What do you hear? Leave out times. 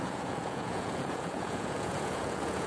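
Motorcycle engine running at a steady cruising speed, mostly covered by rushing wind on the microphone while riding.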